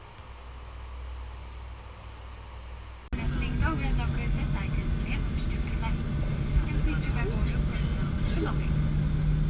Soundscapes > Indoors
Inside Airplane, Bangkok, Thailand (Feb 20, 2019)
Recording from inside an airplane arriving in Bangkok. Includes engine hum, cabin noise, and muffled announcements.
airplane, ambient, Bangkok, cabin, engine, flight, interior, Thailand, transport, travel